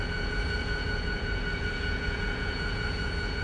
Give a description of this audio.
Norfolk-Southern Engine #3471 at idle on the tracks in front of the train station in Gainesville, Ga